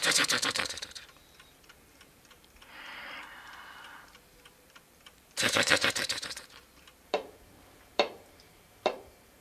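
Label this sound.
alarm clock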